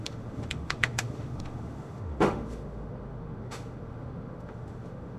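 A door being worked: a few sharp clicks of the latch and handle, then a loud thud as it shuts about two and a half seconds in, and a lighter knock a second later, over a steady low background hum.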